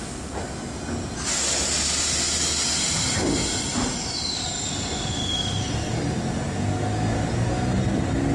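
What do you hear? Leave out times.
Randen Mobo 621 tram pulling away.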